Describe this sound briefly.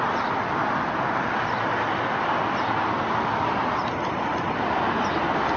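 Boeing 787-9 jet engines at takeoff power, a steady rushing noise as the airliner rolls down the runway and lifts off.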